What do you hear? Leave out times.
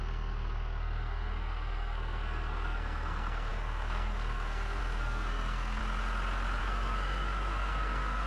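2000 Case 580L backhoe loader's four-cylinder diesel engine idling steadily.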